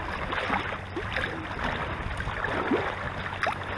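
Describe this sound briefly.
Water splashing and lapping against a paddled kayak's bow, a steady wash broken by many small irregular splashes.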